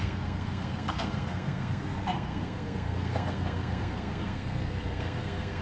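Engine of a small 3-ton double-drum road roller running steadily as the roller drives along, a constant low hum.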